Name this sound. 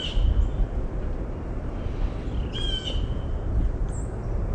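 bird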